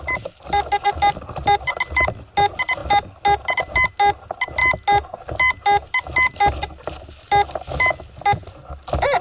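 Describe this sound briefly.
Metal detector signalling targets as its search coil sweeps over the forest floor.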